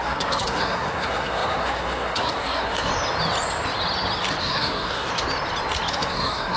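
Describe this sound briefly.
Small songbirds chirping and singing over a steady background hiss of outdoor noise.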